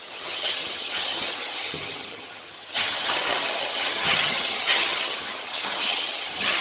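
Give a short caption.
Mail armour jingling and feet scuffing on a wooden floor as two armoured fencers close in and grapple.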